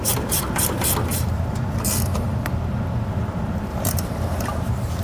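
Half-inch ratchet wrench clicking in quick, even strokes, about three a second, as a disc brake caliper's mounting bolts are run down tight. The clicking thins to a few single clicks later on.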